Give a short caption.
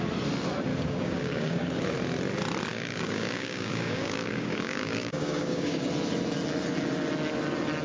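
Several dirt bike engines revving hard at racing speed, overlapping and rising and falling.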